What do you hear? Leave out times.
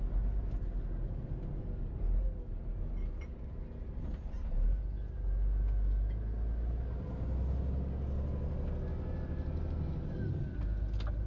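Scania R450 lorry's 13-litre six-cylinder diesel running under way, its low engine note rising and falling.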